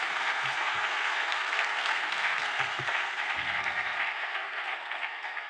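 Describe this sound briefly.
Large audience applauding.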